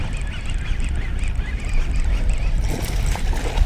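Steady wind noise buffeting the microphone over choppy open water, with the water lapping.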